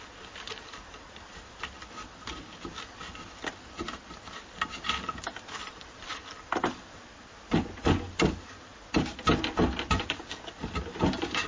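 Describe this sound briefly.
A metal hand tool scraping grooves into an aerated concrete block in scattered short strokes.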